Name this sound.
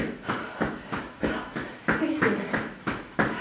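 footsteps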